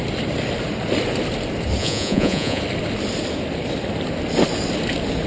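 Wind buffeting the microphone over water washing against jetty rocks, with a brief tap a little past the middle.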